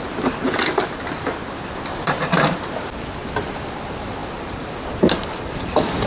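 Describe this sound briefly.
Scattered knocks and rattles of fishing gear being handled in a small boat.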